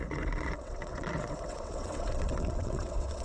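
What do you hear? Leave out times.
Underwater sound picked up by a diver's camera: a steady muffled rumble of water moving past the housing as the diver swims, with scattered sharp clicks and knocks.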